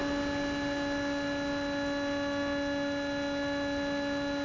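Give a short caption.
Motor and propeller of a radio-controlled model airplane, heard from an on-board camera in flight.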